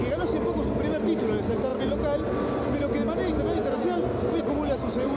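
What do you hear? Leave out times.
A man talking in Spanish close to the microphone, with a babble of other voices behind him.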